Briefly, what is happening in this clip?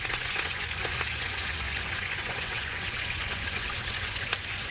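Fish pieces sizzling as they fry in hot oil in a pan.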